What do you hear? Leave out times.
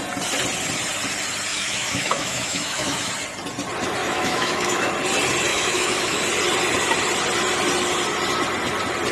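Automatic aerosol-cap assembly machine running: a steady mechanical din with a strong hiss and a faint hum.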